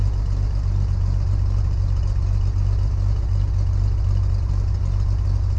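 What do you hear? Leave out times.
Light aircraft's piston engine and propeller, heard from a camera under the wing: running at low power.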